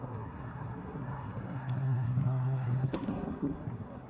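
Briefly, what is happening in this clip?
A steady low engine hum, like a vehicle idling, under scattered small clicks and knocks of a screwdriver and hand tools on metal.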